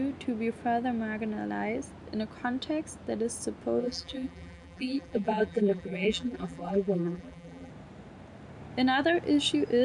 The reading group Decol_IfKiK was distinguished by the fact that they read different narratives in certain places in Berlin, which for many represent an unknown connection with German colonialism. Places, houses, monuments receive new narratives for a more open discourse about our common colonial past.
at this site, the former News Agency for the Orient (NfO)
Shortly after the outbreak of the First World War in August 1914 was the following November, the founding of the News Office for the Orient (NfO) by the Foreign Office and the Politics Department in the Deputy General Staff. The stumbling block to founding the NfO was a proposal by the diplomat and archaeologist Max von Oppenheim. In order to weaken the enemy forces, especially the British and French, von Oppenheim proposed to stir up insurrection in the British and French colonies of the Near and Middle East.